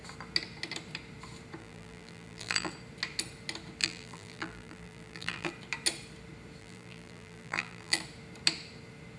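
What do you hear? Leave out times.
A wrench clinking and clicking against the metal fuel pressure sending unit as it is tightened into the diesel fuel filter housing. The sharp metallic clinks come irregularly, often two or three close together, over a steady faint hum.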